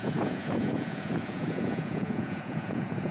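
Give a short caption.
A Buhler 435 hp four-wheel-drive tractor working under load as it pulls a 33 ft high-speed disk through corn stubble at about 10.5 mph. The engine runs together with the rough rushing of the disk gangs cutting soil and residue.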